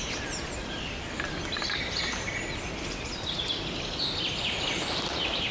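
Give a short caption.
Several small songbirds twittering in a forest: short, high chirps and trills overlapping one another throughout, over a steady low rush.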